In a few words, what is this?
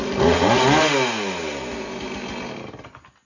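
chainsaw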